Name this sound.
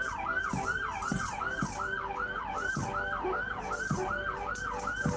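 siren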